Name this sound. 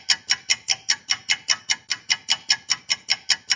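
ticking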